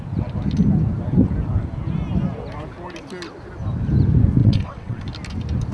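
Indistinct voices talking at a distance, with a low rumble that swells about half a second in and again around three and a half seconds in.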